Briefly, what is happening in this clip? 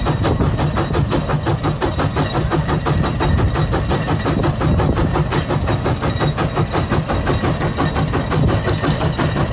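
CASE steam traction engine working hard under the load of a multi-bottom plough, its exhaust beating out a fast, even chuff.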